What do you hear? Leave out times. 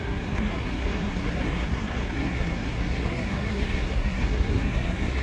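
Black Mercedes-Benz hearse and funeral limousines driving slowly past, a low engine and tyre rumble.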